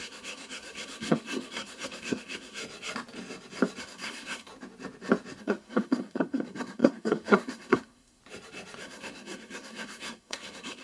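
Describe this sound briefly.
A plane maker's float scraping the wooden bed of a Japanese plane (kanna) body in runs of quick, short strokes with brief pauses between runs. The strokes take down the high spots marked by the oiled blade, fitting the bed to the iron.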